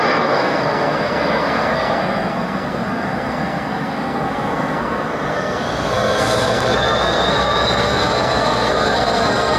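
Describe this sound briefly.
Dash 8 Q400 turboprop airliner passing overhead on approach, a whine slowly falling in pitch.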